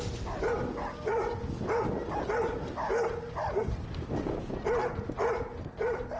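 A dog barking in a steady run of short, sharp barks, about two a second: fired-up barking at another dog in a stand-off.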